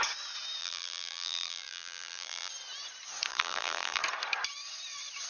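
Corded circular saw cutting through plywood, its motor whining steadily with the pitch wavering under load. A little past halfway the cutting gives way to a cluster of knocks and clatter as the saw is handled and set down on the board.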